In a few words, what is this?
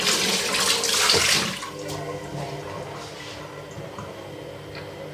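water tap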